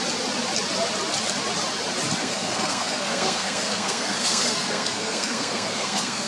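Steady outdoor background hiss with a few faint, scattered high clicks.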